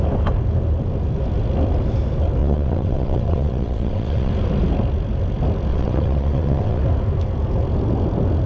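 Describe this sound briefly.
Wind rumbling on the microphone of a camera riding along on a bicycle, over city traffic.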